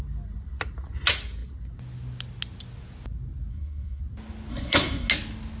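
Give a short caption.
Close-up mechanical sounds of an Italwin Travel e-bike being handled.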